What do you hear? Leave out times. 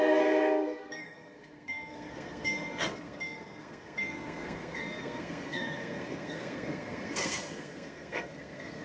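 Norfolk Southern diesel locomotive's multi-tone air horn sounding for a grade crossing.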